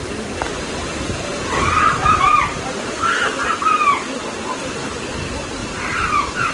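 Steady rush of river water, with distant high voices calling out in three bursts, about one, three and six seconds in.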